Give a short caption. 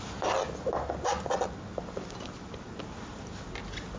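Knife cutting and scraping strips of mortadella on a cutting board: irregular taps and short scrapes, several in quick clusters with quiet gaps between them.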